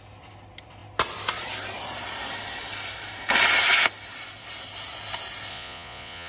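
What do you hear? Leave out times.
Oxy-fuel gas torch flame hissing steadily as it heats seized wheel nuts to free them.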